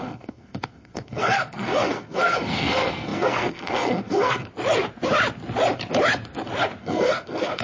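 Rhythmic, zipper-like rasping strokes made by rubbing or scratching, about three a second, each with a squeaky rise and fall in pitch. They start about half a second in, after a quieter moment.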